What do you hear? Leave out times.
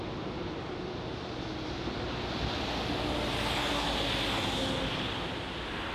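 Airbus A330-300 jet engines on final approach: a steady rumble and hiss, with wind on the microphone.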